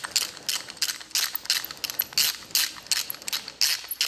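Hand ratchet with a T30 Torx bit clicking as it is swung back and forth in rapid strokes, about three to four a second, snugging a bolt on a UTV brake caliper.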